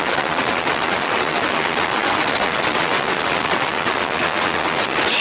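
Steady outdoor hiss with a few faint ticks, and a brief high-pitched call near the end.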